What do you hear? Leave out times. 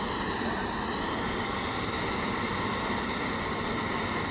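Helicopter running on the ground with its rotor turning.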